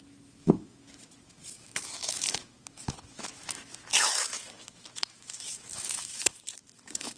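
Scissors cutting the paper label band off a hank of paracord: a sharp snap about half a second in, then the paper band tearing and crinkling in repeated bursts as it is worked loose.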